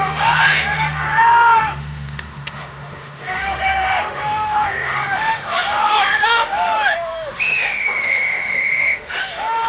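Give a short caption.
Rugby players shouting on the pitch, with many drawn-out, overlapping calls heard at a distance.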